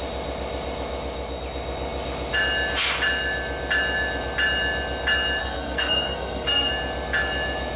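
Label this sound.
train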